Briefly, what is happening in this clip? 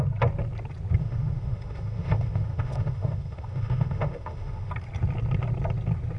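Water rushing along and slapping against a sailing Prindle 16 catamaran's hull, with frequent short, irregular splashes over a steady low rumble of wind on the microphone.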